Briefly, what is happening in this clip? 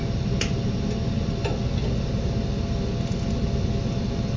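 TIG welding on a steel roll cage.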